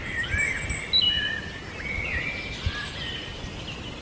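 Songbirds singing in woodland: overlapping whistled notes at different pitches, some sliding, mixed with short chirps.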